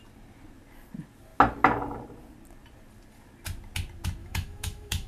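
Pestle pounding in a mortar, crushing bird's eye chilies into pounded coriander root and garlic for a dipping sauce. Two heavy strikes come about one and a half seconds in, then near the end a quick, even run of strokes at about five a second.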